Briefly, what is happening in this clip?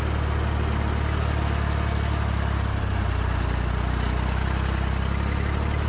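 Ursus C-360 tractor's diesel engine running steadily as the tractor drives across a field pulling a mounted sprayer, with a loud, even engine drone throughout.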